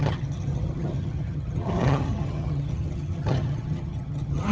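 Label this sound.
motorcycle engine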